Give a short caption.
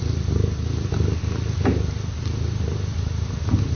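Domestic shorthair cat purring faintly and steadily.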